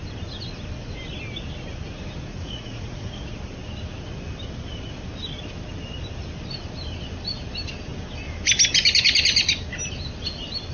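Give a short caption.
Small birds chirping and calling in a forest over a low background hiss.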